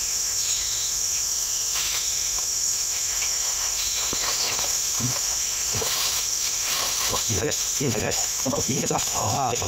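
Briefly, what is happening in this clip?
Steady high-pitched insect chorus, with a few short bird chirps and scattered knocks over it.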